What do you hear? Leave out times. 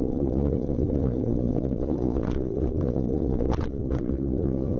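Lego train's electric motor and wheels running along plastic track, heard from on board the locomotive: a steady rumble with a wavering hum and a few sharp clicks along the way.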